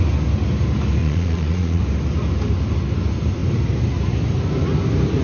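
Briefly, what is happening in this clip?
Tracked hydraulic excavator's diesel engine running steadily, a low rumble, as the machine lifts its bucket out of a muddy drain.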